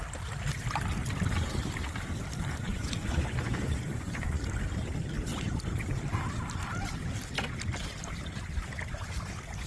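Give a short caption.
Wind buffeting the microphone over water splashing and trickling along the hull of a small sailboat under sail, with a few faint clicks.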